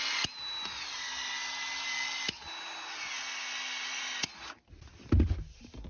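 Cordless PEX-A expansion tool running: its motor whines in three runs over about four and a half seconds, each run dipping a little in pitch as the head expands the end of the PEX pipe. Then come a few loud knocks as the tool and pipe are handled.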